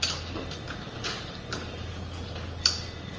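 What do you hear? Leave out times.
A few faint, scattered metallic clicks from a torque wrench and socket being moved onto the next cam journal cap bolt.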